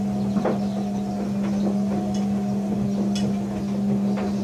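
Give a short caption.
A steady low mechanical hum, with scattered light clicks and ticks over it.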